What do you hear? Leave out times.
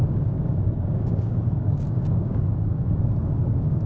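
Steady low drone of a Boeing 777 cabin in cruise, from its engines and the airflow over the fuselage. A few faint clicks, a plastic spoon knocking a cup, sound over it.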